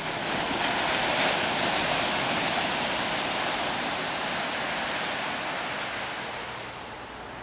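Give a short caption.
Ocean surf washing onto a beach, swelling and easing as waves come in.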